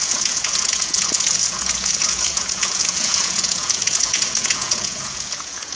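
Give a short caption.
Steady rain falling on wet pavement, a hiss full of fine drop ticks.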